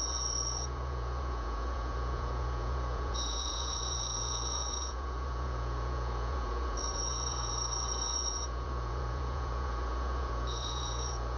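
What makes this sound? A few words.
bench grinder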